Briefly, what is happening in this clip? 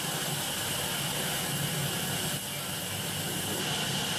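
Large sawmill band saw running steadily as timber is fed through it: an even, high hiss with a steady whine near the top.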